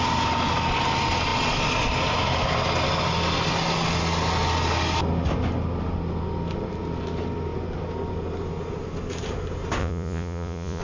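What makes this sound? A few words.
truck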